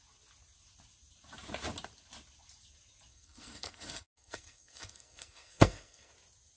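Rustling and scattered knocks, with one sharp knock about five and a half seconds in that is the loudest sound; the sound cuts out for a moment near the middle.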